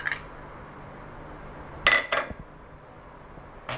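A few light knocks and clinks of kitchen containers being handled: one near the start, a louder one with a brief ring about two seconds in, and another at the end, over a faint steady low hum.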